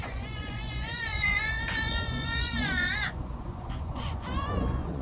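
A baby crying faintly: one long wavering wail of about three seconds, then a short second cry a little after four seconds in.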